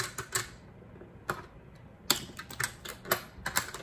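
Plastic Lego pieces clicking and clattering as they are handled, a string of irregular sharp clicks, the loudest a little over two seconds in.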